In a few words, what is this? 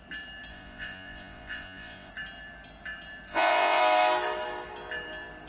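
freight train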